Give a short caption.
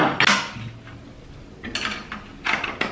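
Irregular sharp metallic clinks and clanks, about eight in all, from steel wrenches and metal parts handled on a cast-iron router table after the router bit's collet nut has been tightened.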